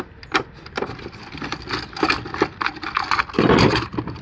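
Hand screwdriver working screws on the plastic underside of a Hayward Navigator pool cleaner: scattered light clicks and ticks of metal on plastic, with a louder scraping rustle of the plastic body being handled near the end.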